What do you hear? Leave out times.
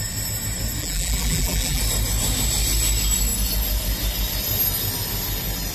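GB Railfreight Class 60 diesel locomotive passing under power, its Mirrlees eight-cylinder diesel engine giving a heavy, pulsing rumble.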